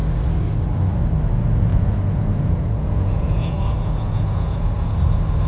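Steady low road and engine rumble heard from inside the cabin of a moving 2016 BMW X3 SUV.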